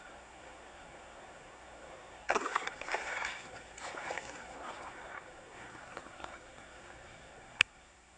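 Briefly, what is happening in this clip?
Shallow river water running steadily.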